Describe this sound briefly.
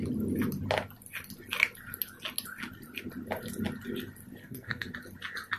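Close-miked chewing of a raw green salad with the mouth closed: crisp crunches of lettuce and cucumber, with wet mouth clicks.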